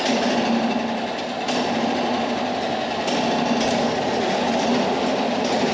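Steady running noise of a moving vehicle, even and unbroken, with a constant low hum under it.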